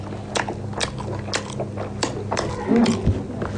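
Close-miked eating of fried chicken: chewing and biting with irregular sharp clicks and crunches, about two a second, over a steady low hum.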